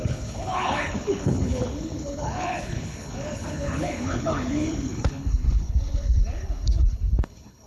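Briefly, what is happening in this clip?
Footballers shouting and calling to each other across the pitch, over a steady high chirring of insects.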